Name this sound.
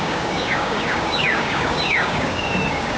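insects, birds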